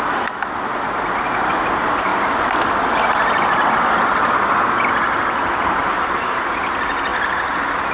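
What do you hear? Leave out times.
Australasian darter chicks begging while a parent feeds them: a steady hiss.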